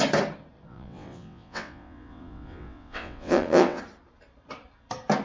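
Wrench tightening an engine's oil drain plug: a few scattered clicks and knocks of the tool with handling noise, including one sharp click about one and a half seconds in and a cluster of louder scrapes around two and a half to three and a half seconds in.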